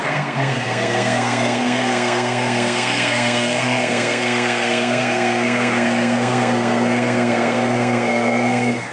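Diesel 4x4 pickup engine held at high revs under heavy load, pulling the weight-transfer sled in a truck pull. The engine note is steady, drops in pitch about half a second in, and cuts off sharply near the end.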